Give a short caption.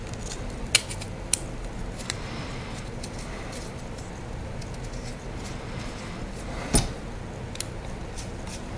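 Carbon-fiber drone-frame plates and arms being handled and screwed together: faint, scattered light clicks and taps.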